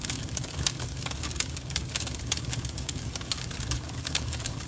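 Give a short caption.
Glowing lump charcoal burning, giving off many small, irregular crackles and pops over a low steady rumble.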